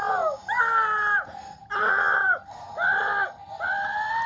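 A high-pitched voice giving about five short, held cries one after another, each lasting under a second.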